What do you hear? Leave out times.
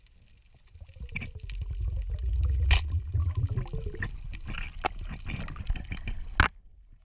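Underwater water noise: two long swells of bubbling and gurgling, with a few sharp clicks and a brief loud hiss between them.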